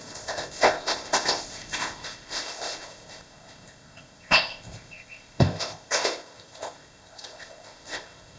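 Hamster nibbling dry rolled oat flakes off a hard floor: scattered small crunches and clicks, with a few sharper ones in the middle.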